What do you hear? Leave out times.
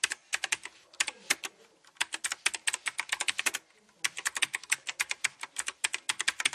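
Fast typing on a Pro X mechanical keyboard with clicky blue switches.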